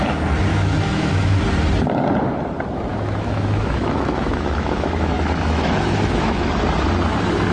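Bellagio fountain's water jets spraying and falling back into the lake: a steady rush of water with a low rumble under it, its hiss dropping back a little about one and a half seconds in.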